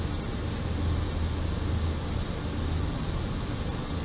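Steady low background hum with a faint hiss, unchanging throughout; no marker strokes or other distinct sounds.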